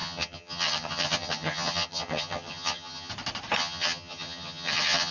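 Manual hydraulic cab-tilt hand pump on an LMTV military truck being worked with a steel-bar handle to raise the cab: an uneven run of metallic clanks and rattles with the strokes, louder bursts near the start, about three and a half seconds in and around four and a half seconds in. The pump is not yet tightened down and shakes on its mount.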